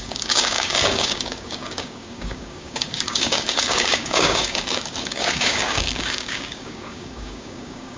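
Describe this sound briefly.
Foil wrappers of 2020 Topps Finest baseball card packs crinkling and tearing as they are ripped open by hand.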